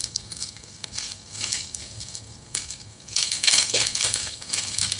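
Dry crinkling and rustling, a few scattered crackles at first, then a dense run of them for about a second and a half near the end.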